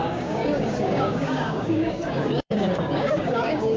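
Indistinct chatter of many overlapping voices in a busy restaurant dining room, cut off for an instant about two-thirds of the way through.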